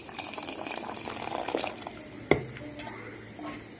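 Starchy cooking water being poured off boiled biryani rice into a pot, a splashing pour that trails off after about two seconds, with a sharp knock of the pot about two and a half seconds in.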